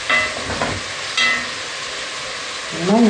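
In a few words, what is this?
frying food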